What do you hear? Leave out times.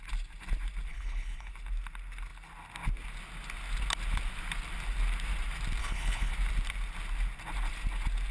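Wind buffeting a helmet camera's microphone over the hiss and crunch of mountain bike tyres on a wet dirt and gravel trail.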